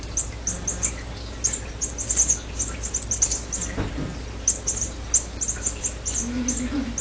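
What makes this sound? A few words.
mouse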